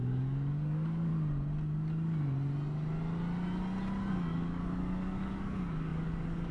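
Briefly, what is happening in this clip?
Honda Gold Wing's flat-six engine pulling away from a stop and accelerating. Its pitch climbs and drops back several times as the dual-clutch transmission shifts up.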